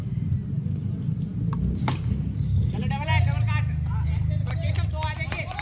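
A single sharp knock of a cricket bat hitting the ball about two seconds in, over a low rumble on the microphone, followed by players' voices calling out in short bursts.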